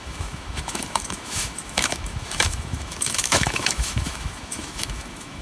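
Footsteps crunching through dry brush and twigs: a string of irregular sharp snaps and crackles, thickest and loudest about one and a half to three and a half seconds in.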